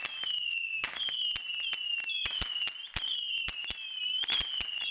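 Ground fountain firework going off, giving a run of high whistles, about two a second, each dropping slightly in pitch, over a steady stream of sharp crackling pops.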